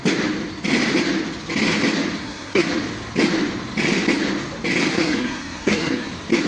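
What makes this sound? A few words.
drums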